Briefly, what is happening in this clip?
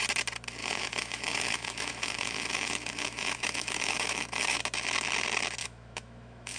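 Stick-welding arc from a 5/32 8010 rod crackling as it tacks slightly magnetized steel pipe, cutting out briefly and restriking a few times. Under it runs the steady drone of the engine-driven SAE 300 welder, whose note rises as the arc strikes.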